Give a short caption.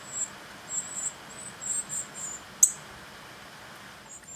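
Northern cardinal nestlings begging for food: rapid, very high-pitched thin peeps in quick clusters.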